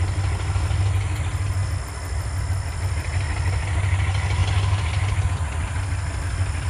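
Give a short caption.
Two GE B23-7 diesel-electric locomotives, each with a 12-cylinder GE FDL engine, running as they pull a freight train toward the listener: a steady deep engine drone that grows slowly louder.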